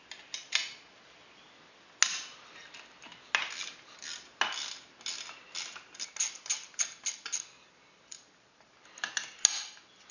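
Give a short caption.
Ratchet wrench with a 10 mm socket clicking as it loosens the bolts holding an outboard's lower unit.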